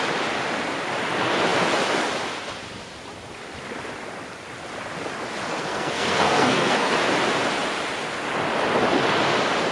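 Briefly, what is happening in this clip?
Small waves breaking and washing up a sandy beach.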